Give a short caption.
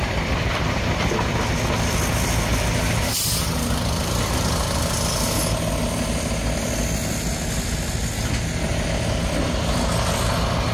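Truck engine running steadily.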